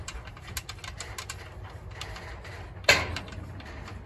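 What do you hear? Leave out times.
Scattered clicks and metal clinks of hand tools and parts being handled during engine removal work, over low rumbling handling noise.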